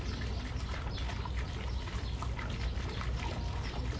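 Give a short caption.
Small fountain flowing gently into a little pond: a steady, even trickle and splash of water.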